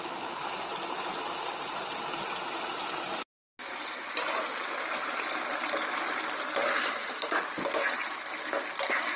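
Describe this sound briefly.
Duck curry sizzling and bubbling in a pot on a gas stove, in several takes broken by brief gaps of silence.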